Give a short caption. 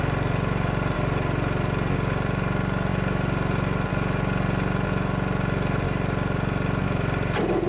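Walk-behind chain trencher's small gasoline engine running steadily.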